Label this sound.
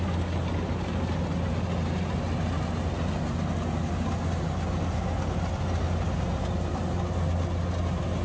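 combine harvester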